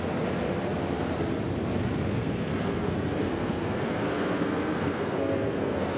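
Several flat-track racing motorcycles running at race pace around a dirt oval, a loud, steady blend of engine noise with no single bike standing out.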